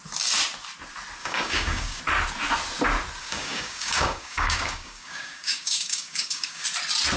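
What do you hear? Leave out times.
Scattered knocks, thumps and handling noises in a small wooden room.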